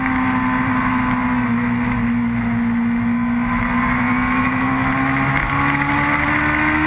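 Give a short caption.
Motorcycle engine heard from a camera mounted on the bike, over steady wind rush.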